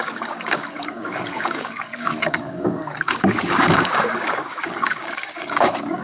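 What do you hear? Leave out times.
Small wooden outrigger boat rocking at sea: water sloshing against the hull, with irregular sharp knocks and clicks as the fishing line is handled in the boat.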